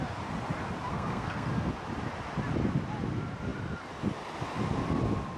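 Wind buffeting the microphone over the wash of small Lake Michigan waves, with faint distant voices and shouts of a beach crowd.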